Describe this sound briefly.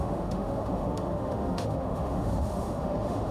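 Steady road and wind noise inside the cabin of a moving Mercedes EQC 400 electric SUV.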